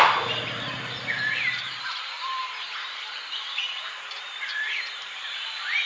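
Wild birds calling with short whistled notes, some rising and some falling, repeated every second or so over a steady outdoor hiss. A loud rush of noise opens it for about half a second, and a low hum fades out about one and a half seconds in.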